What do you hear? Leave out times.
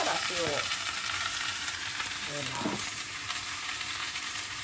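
Komatsuna sizzling steadily in a hot frying pan as it is stir-fried and turned with chopsticks, the leaves spun dry beforehand.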